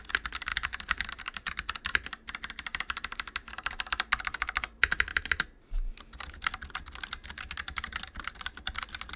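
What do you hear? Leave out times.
Fast typing on a series of Razer Blackwidow mechanical keyboards, one short clip after another with abrupt changes between them.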